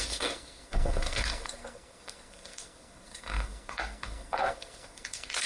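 Scissors snipping and clear plastic packaging crinkling as a small package is cut open, with scattered light clicks of small parts being handled on a wooden tabletop.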